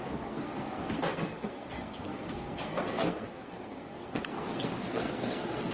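Bengal kittens playing on a hard tile floor: scattered knocks, clicks and scuffles of paws and toys over a steady background noise.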